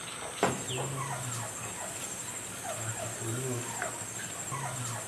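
Chickens clucking low and chirping in short repeated calls, over a steady high drone of insects; one sharp knock about half a second in.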